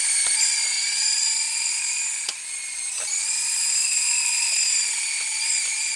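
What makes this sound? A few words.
RC helicopter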